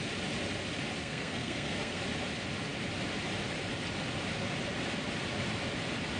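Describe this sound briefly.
Steady rushing of the Lehner waterfall's mountain torrent, loud and unbroken.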